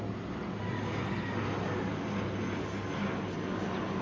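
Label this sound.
rooster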